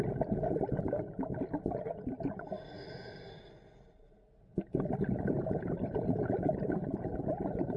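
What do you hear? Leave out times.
Scuba diver breathing through a regulator underwater.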